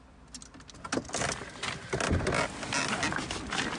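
Irregular rustling, knocks and clicks of a person shifting about and climbing out of a car's driver's seat, beginning about half a second in.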